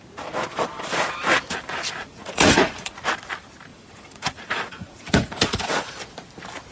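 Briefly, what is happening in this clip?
An axe splitting firewood rounds on a chopping block.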